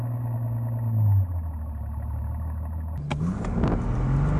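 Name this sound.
car engine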